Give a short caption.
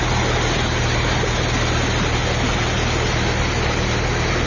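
River rapids rushing over rocks: a steady, even rush of water, with a low steady hum underneath.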